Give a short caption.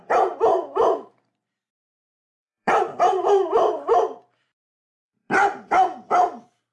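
Dog barking, first in quick runs of four or five barks.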